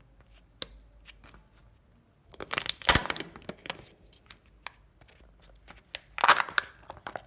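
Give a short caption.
The printed foil seal of a Kinder Joy egg's plastic shell being peeled back in several short bursts of tearing and crinkling.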